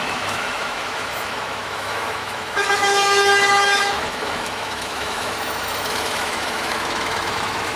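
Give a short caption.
Scania R500 V8 diesel engine running at low speed, heard from inside the cab.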